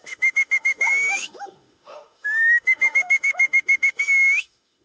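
A person whistling to call goats in. There are two runs of quick, repeated short whistles on one high note, each finishing in a longer note that rises in pitch.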